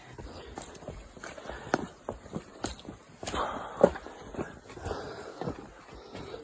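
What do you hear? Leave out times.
Hikers' footsteps on a forest trail and across wooden boardwalk planks: uneven soft steps with scattered short knocks.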